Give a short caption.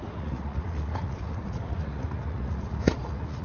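Tennis rally.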